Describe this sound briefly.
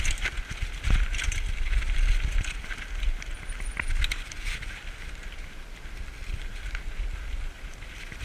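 Diamondback Recoil 29er mountain bike ridden fast over a rocky dirt trail: tyres crunching on gravel and stones, the bike rattling and clicking over bumps, and wind buffeting the microphone in a low rumble.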